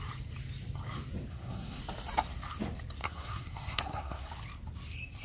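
Hands mixing raw fish pieces with spice masala and lemon juice in a clay bowl: soft wet handling sounds with a few short clicks as pieces knock together, over a low steady hum.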